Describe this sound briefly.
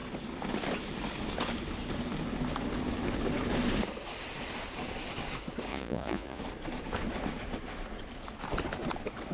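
Mountain bike rolling downhill on a frozen, leaf-covered forest trail: the 29-inch Maxxis Forekaster tyres crunch through dry leaves over hard ground, and the bike clicks and rattles over bumps. The noise builds as the bike picks up speed.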